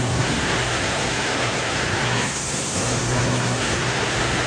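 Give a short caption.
Automatic bag-packaging machine line running: a steady low machine hum.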